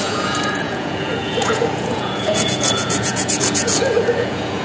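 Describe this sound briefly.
Carbon brushes of an angle grinder being rubbed back and forth on abrasive paper, a fast, even scratching. This levels their faces to sit properly on the armature's commutator.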